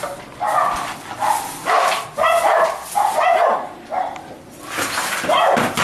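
Dogs barking repeatedly in short calls, with a few sharp knocks near the end.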